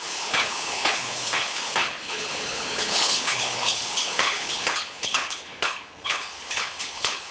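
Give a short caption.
Irregular sharp metal knocks and clanks from hand work on motorcycle exhaust pipes at welding benches.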